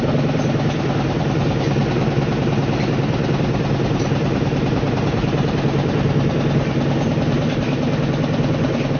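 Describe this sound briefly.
Steady machine hum of commercial washing machines and tumble dryers running in a laundry room, with a few light clicks and knocks.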